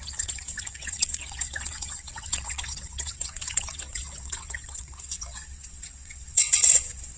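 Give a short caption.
Liquid poured from a stainless steel vacuum flask into a metal cup: a faint trickle with small ticks.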